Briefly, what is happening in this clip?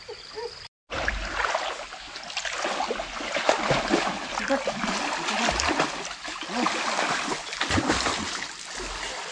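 Water splashing as a person swims and wades through a shallow stream, over the stream's running water.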